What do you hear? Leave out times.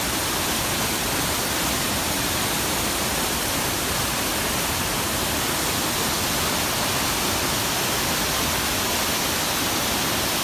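Loud, steady rushing roar of a waterfall, its whitewater churning through rapids.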